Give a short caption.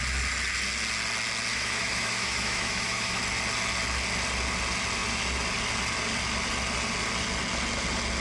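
Zenair 701 light aircraft's engine and propeller running steadily at take-off power through the grass-strip take-off roll and lift-off, with wind noise on the wing-mounted camera.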